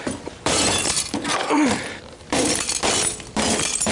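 Cracked window glass backed by 3M security film being struck again and again, about five heavy blows, each a crunch of breaking glass. The pane crazes under the blows but the film holds it together.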